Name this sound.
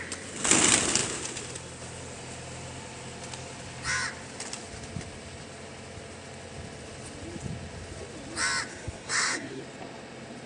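crow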